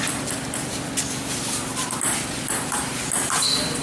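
Table tennis ball hitting paddles and the table during a rally: sharp clicks, a few sparse ones at first, then a quicker run of hits in the second half. A steady low hum sits underneath.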